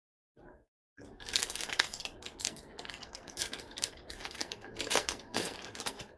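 A Topps Allen & Ginter baseball card pack wrapper being torn open and crinkled by hand: a crackling rustle full of sharp clicks that starts about half a second in and lasts about five seconds.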